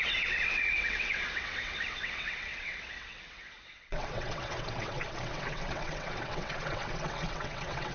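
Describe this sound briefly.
Songbirds chirping over a steady outdoor background.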